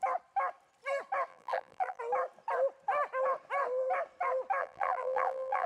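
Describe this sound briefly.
Pack of beagles baying while running a rabbit.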